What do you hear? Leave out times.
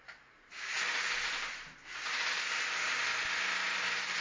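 Electric drill boring into ceramic wall tile. A few clicks.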